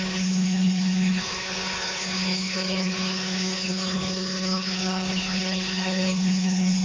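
CNC wood router's spindle running steadily as it carves wood, a constant hum with a brief dip about a second in.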